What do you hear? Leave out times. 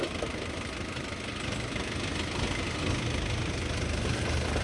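A truck's engine running steadily as it drives along a rough dirt track, heard from on board the truck, with a low drone.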